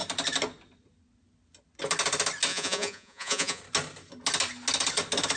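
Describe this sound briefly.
Brass handle of an old Mitsubishi Electric tram master controller being swung through its notches, giving sharp mechanical clicks.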